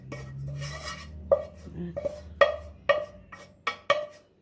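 Frying pan being scraped out with a spatula over a metal tray: a run of a dozen or so sharp, irregular clanks and knocks, each with a short ring.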